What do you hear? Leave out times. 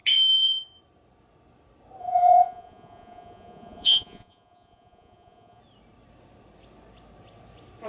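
An African grey parrot makes a string of separate whistles and calls.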